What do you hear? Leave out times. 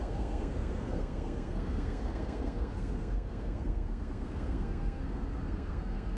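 Elevated train running on the overhead tracks, a loud, steady rumble that holds without a break.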